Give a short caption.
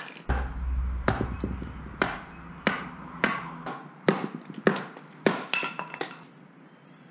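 Hatchet splitting kindling on a wooden chopping block.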